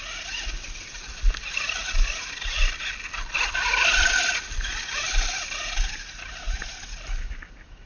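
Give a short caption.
Brushed electric motor and gear train of an FS Racing Marauder RC buggy running on a 3S LiPo, whining in repeated bursts as it speeds up and backs off over rough ground.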